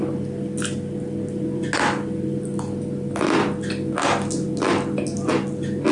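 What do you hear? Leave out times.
Close-up crunchy chewing of a dry, powdery white lump of Jasmin edible mineral.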